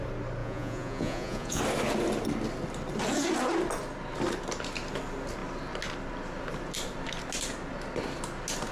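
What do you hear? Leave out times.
Scattered clicks, knocks and light metallic rattles of tools and the air handler's sheet-metal cabinet being handled as it is opened up.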